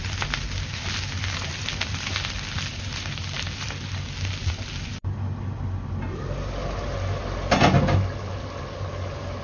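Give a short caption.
Potato, carrot and green-pepper pieces frying in oil in a pan: a dense sizzle full of crackles.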